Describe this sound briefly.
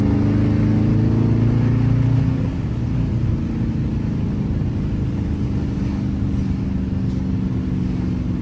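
Dodge Charger R/T's 5.7-litre HEMI V8 heard from inside the cabin while driving, running steadily at cruise.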